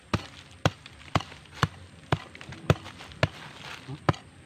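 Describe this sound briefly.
A small metal hand hoe chopping into earth and leaf litter.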